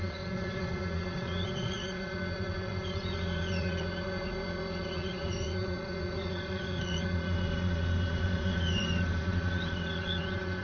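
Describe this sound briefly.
Hot-air rework station blowing on a phone circuit board: a steady electrical hum over a low rush of air as it heats the earphone socket's solder until it melts.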